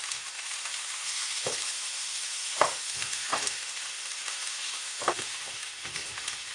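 Chunks of courgette sautéing in hot oil in a stainless steel pot, sizzling steadily, while a wooden spoon stirs them, with about six scattered knocks as the spoon and pieces hit the pot.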